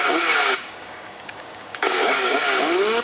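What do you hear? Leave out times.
Homelite XL12 chainsaw's two-stroke engine idling and being revved several times, each rev rising and falling in pitch.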